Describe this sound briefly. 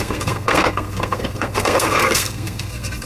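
Handling noise from a plastic model kit and a small battery case.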